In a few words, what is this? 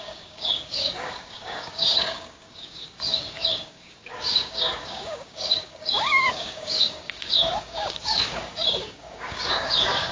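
chirps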